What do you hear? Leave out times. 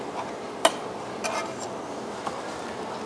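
Diced salt pork being picked up by hand and dropped into a frying pan.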